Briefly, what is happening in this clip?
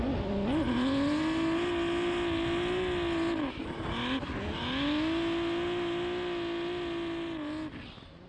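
Drift car engine revving hard, its pitch climbing and dropping again and again as the throttle is worked through the slides.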